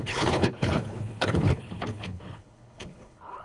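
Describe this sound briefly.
VHS cassette loading into a VCR: a series of mechanical clicks and clunks as the tape is taken in and threaded.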